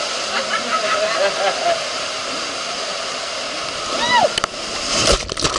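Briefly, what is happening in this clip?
Water rushing steadily through an enclosed uphill water slide tube.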